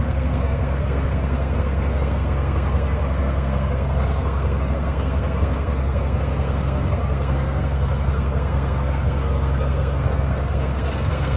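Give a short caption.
Arrow natural gas engine running steadily with a deep, even hum as it drives a Lufkin pumpjack.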